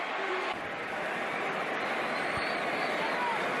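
Football stadium crowd noise: a steady din of many voices, with a brief click near the end.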